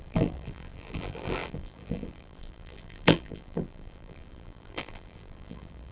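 Scattered light clicks and knocks of a small device being handled and fitted onto a mini tripod on a bench. One sharper knock comes a little past halfway.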